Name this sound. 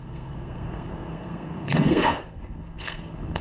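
shotgun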